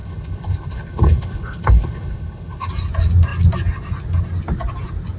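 Stylus writing on a tablet or pen-display surface: faint scratching and tapping, with two knocks under a second apart about a second in.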